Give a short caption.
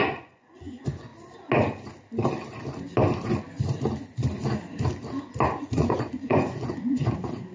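Stone pestle pounding and grinding shallots and garlic in a stone mortar (Indonesian cobek and ulekan), making a coarse spice paste.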